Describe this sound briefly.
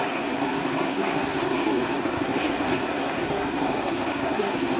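KiHa 72 diesel multiple unit standing with its engines idling, a steady hum that does not change, with faint chatter from people around it.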